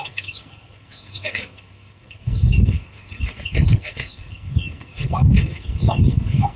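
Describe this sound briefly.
Chickens clucking and chirping, mixed with irregular dull scraping strokes of food rubbed down a metal box grater over an aluminium vessel.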